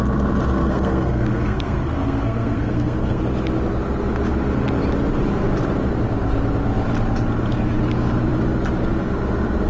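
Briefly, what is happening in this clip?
Mercedes-Benz Citaro city bus's rear-mounted engine idling steadily while the bus stands still.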